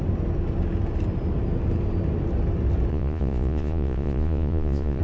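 Steady cab noise of a semi truck cruising at highway speed: the Paccar MX-13 diesel engine drones low and even under tyre and road rumble, with a constant hum.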